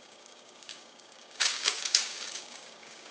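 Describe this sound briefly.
Seasoning shaken from shaker bottles onto a raw whole chicken in several bursts of falling granules. Between them, the paper under the bird crackles and crinkles as it is lifted and turned.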